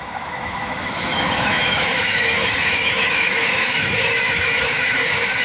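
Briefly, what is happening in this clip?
Two passenger trains passing at speed.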